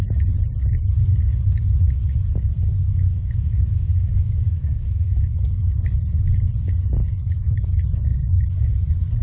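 Steady low rumble of wind buffeting the microphone of a camera moving along the street, its loudness wavering.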